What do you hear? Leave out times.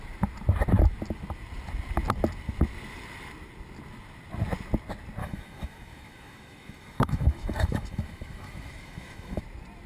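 Whitewater rushing and sloshing around a river rapids ride raft, with several sharp knocks and splashes scattered through.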